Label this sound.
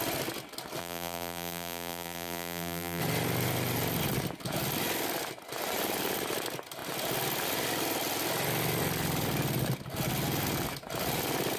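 quilting machine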